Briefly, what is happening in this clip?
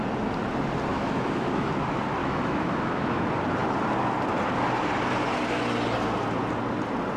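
Road traffic: cars passing one after another on wet asphalt, tyres hissing.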